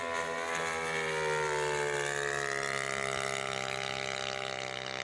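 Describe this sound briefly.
Engine and propeller of a radio-controlled P-40 Warhawk model plane flying past overhead.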